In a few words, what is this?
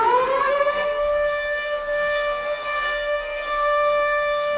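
siren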